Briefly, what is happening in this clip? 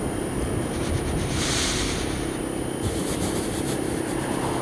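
Honda Dio scooter's small engine running steadily at low speed.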